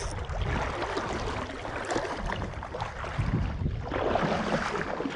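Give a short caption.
Wind rumbling on the microphone, with splashing and crunching steps as a person wades out of shallow water onto a coral-gravel beach.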